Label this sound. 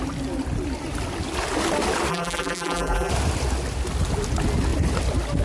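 wind and water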